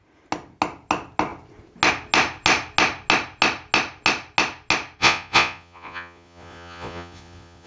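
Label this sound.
hammer on anvil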